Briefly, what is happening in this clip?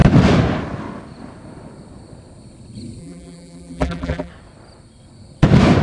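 Consumer fireworks cake (Secret of Mask A5239) firing its shots one by one: each a sharp launch crack.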